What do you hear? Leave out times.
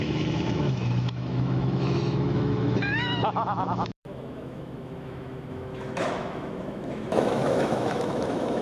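Skateboard wheels rolling on pavement, broken by many sharp clacks and knocks of tail pops, board impacts and landings.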